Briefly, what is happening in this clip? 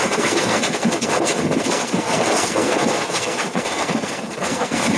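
Fox chest waders rustling and flapping as they are stepped into and pulled up.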